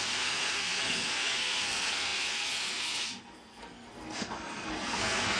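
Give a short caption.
Loud, steady hiss of steam escaping from a BR Standard Class 4 2-6-0 steam locomotive's cylinder drain cocks.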